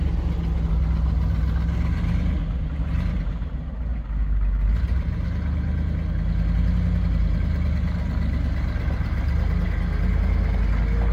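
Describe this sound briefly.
1978 Chevrolet C65 grain truck's engine running, a steady low drone.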